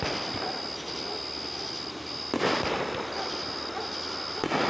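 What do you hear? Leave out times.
Aerial fireworks shells bursting.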